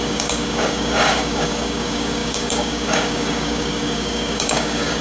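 Three pairs of faint computer mouse clicks, each a quick double click, over a faint steady hum of room tone.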